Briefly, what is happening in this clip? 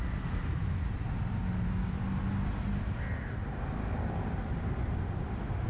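Street traffic noise: a steady low rumble of passing vehicles.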